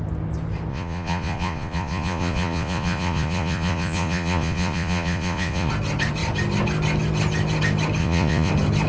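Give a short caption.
Rapid, evenly paced rasping strokes of a hand tool worked on an object held in the hands.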